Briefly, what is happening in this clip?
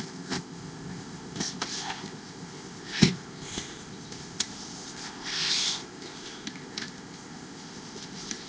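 Cardboard box being handled and set down on a wooden floor: scattered light taps and brief scrapes of cardboard as it is turned and its outer sleeve is slid.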